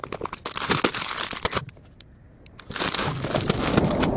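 Plastic bags of wrapped sweets and snacks crinkling and rustling as they and biscuit boxes are handled and packed into a suitcase. There is a lull of about a second midway.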